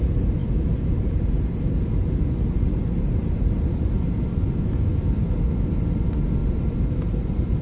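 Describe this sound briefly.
Airbus A321 cabin noise on final approach, heard from a window seat over the wing: a steady rush of airflow and jet engine drone.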